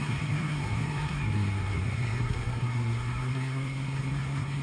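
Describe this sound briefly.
Quad bike (ATV) engine running steadily, heard from on board while riding, its pitch dipping briefly a few times as the throttle eases and picks up again.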